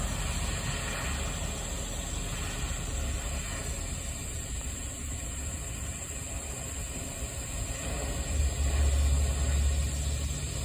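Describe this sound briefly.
Sprayer nozzle hissing steadily while a treatment is sprayed.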